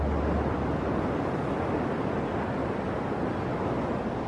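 Steady rush of ocean surf.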